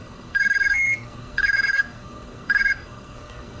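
Homemade Arduino blue box in IMTS ANI mode sending digits by hand-keyed presses. There are three short bursts, about a second apart, of two high tones in quick alternating pulses: the pulse coding that spoofs a mobile phone's ID number to the base station.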